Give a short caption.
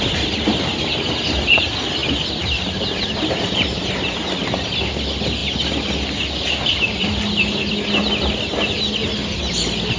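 A large brood of Skuay-breed village chicks peeping continuously, many high, rapid peeps overlapping.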